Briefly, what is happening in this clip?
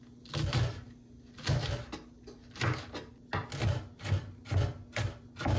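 Kitchen knife chopping on a bamboo cutting board, each stroke a sharp knock of the blade on the board.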